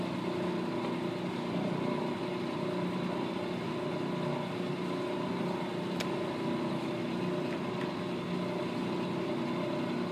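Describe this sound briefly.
Ammco brake lathe running steadily with a brake drum spinning on its arbor, a steady mechanical hum with several held tones; the cutter feed is not yet engaged.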